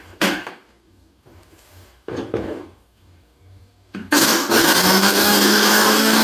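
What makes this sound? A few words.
blender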